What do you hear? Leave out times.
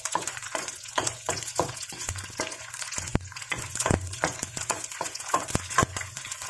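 Red chilies, garlic, ginger and onion pieces frying in hot oil in a pan, sizzling with frequent irregular pops and crackles, while a wooden spatula stirs them.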